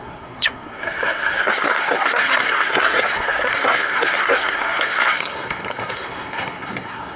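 White-tailed deer wading through shallow water, its legs splashing steadily for about four seconds before the splashing fades. A single sharp click comes just before the splashing starts.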